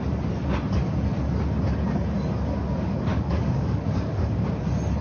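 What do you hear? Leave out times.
A miniature ride-on train running along its track, heard from aboard the open carriage: a steady rumble of wheels and running gear with scattered clicks from the rails.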